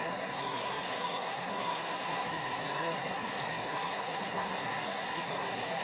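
Harbor Freight heat gun running steadily, a constant rush of blown air with a steady high whine from its fan motor.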